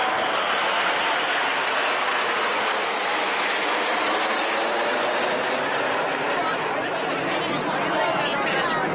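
A formation of military jets passing overhead, their engines making a loud, steady rushing noise throughout. People's voices come in over it near the end.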